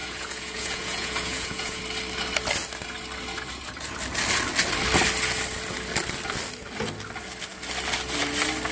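Self-service bank coin-counting machine taking in a load of mixed loose change: coins clatter and clink continuously as they are pushed into the intake and counted, over a steady hum.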